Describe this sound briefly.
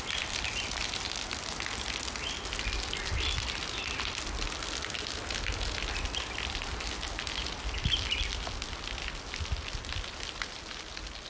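Heavy rain pelting onto wet ground and puddles, a dense crackling patter of drops over a low rumble.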